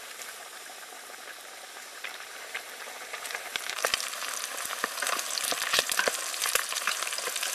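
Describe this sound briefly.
Battered chicken legs deep-frying in hot oil in a metal wok.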